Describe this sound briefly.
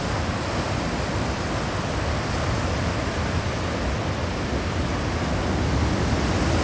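Ocean surf: waves breaking and washing up the shore in a steady rush.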